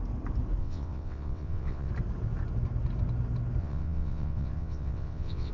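Low, steady engine and tyre rumble inside a Jeep's cabin while driving on a snow-covered road, with a few faint scattered ticks.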